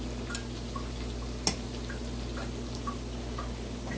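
Festival dough frying in shallow oil in a skillet: faint, irregular crackles and pops over a low steady hum, with a sharp click about one and a half seconds in.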